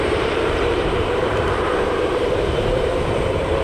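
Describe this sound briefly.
Airbus A350-900 jet engines (Rolls-Royce Trent XWB turbofans) spooling up for takeoff.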